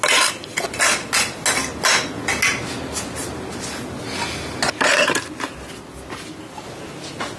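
Metal scraping and clinking as dry cement mix is worked into a metal cement-tile (ladrilho hidráulico) mold by hand: about eight short, sharp strokes over the first three seconds, then a metal clank a little after five seconds as the heavy lid is set onto the mold.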